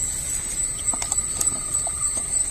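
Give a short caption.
Insects chirring with a steady high-pitched whine.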